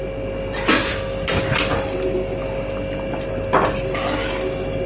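Metal spoon stirring thick kofta curry in a kadhai, with a few clicks of the spoon against the pan: about a second in, twice around a second and a half, and near four seconds. A faint steady hum runs underneath.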